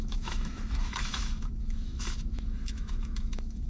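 Crinkling and rustling of a drink-mix powder stick packet being handled and torn open: a string of short crackly rustles, over a low steady rumble.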